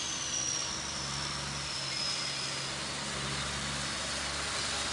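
Diesel engine of a semi truck pulling a box trailer, running steadily as it turns and approaches, with tyres hissing on the wet road. A faint high whine glides slowly down in pitch over the first few seconds.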